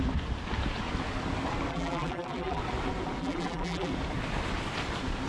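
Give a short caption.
Riding a Himiway Zebra e-bike on a wet gravel road: steady wind rush across the microphone over the hiss of the tyres rolling on gravel.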